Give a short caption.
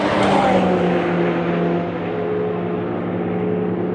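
Race cars passing at speed.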